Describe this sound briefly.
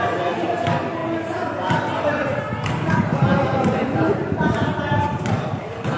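Basketball dribbled on a concrete court, bouncing repeatedly, with people talking and calling out over it.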